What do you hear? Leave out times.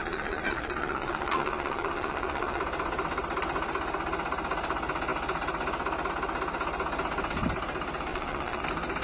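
Tractor's diesel engine running steadily with a fast, even knock, driving the PTO shaft that winds a rope to pull a submersible pump's pipe up out of a borewell.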